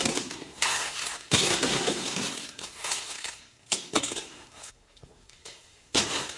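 Walnuts in the shell clattering against a metal scoop and against each other as they are scooped and poured into a mesh bag, with a few sharp knocks. A little after five and a half seconds in, the full bag of walnuts is set down on the scale's metal tray with a loud rattle.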